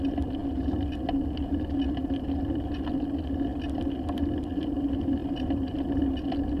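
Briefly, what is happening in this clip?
Steady wind and tyre rumble picked up by a handlebar-mounted camera on a moving bicycle, with a constant hum.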